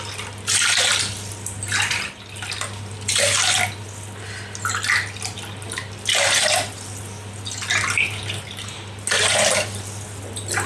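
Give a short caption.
Water poured from a steel tumbler into a pressure cooker of rice and moong dal, glass after glass.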